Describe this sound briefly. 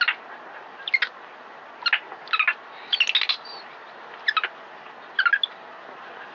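A monkey's short, sharp shrieking calls, given over and over.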